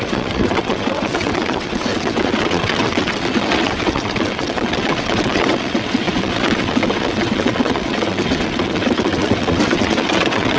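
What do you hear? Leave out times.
DN iceboat's steel runners scraping over the ice while it sails, heard through the boat-mounted camera as a steady crackling hiss with many small clicks and knocks.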